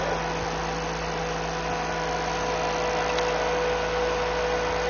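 Steady machine hum with a constant mid-pitched tone over an even noise, unchanging throughout.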